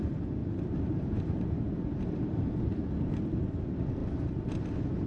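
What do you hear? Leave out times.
Steady low rumble inside the cabin of an Airbus A350 taxiing: its Rolls-Royce Trent XWB engines at low thrust and the wheels rolling.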